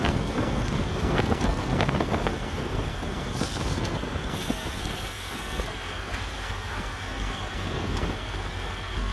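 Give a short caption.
Wind rushing over a bike-mounted GoPro's microphone at race speed, with a steady road and tyre rumble underneath.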